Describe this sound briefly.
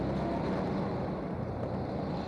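Go-kart engine running hard, heard from a camera mounted on the kart, its pitch rising and falling with the throttle through the corners. There are a couple of short knocks along the way, and other karts' engines are heard close by.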